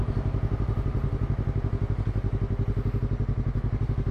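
Yamaha MT-03's 321 cc parallel-twin engine running steadily under way at cruising speed, a fast even throb with no change in pitch.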